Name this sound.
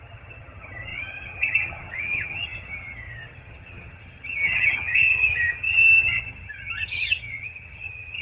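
bird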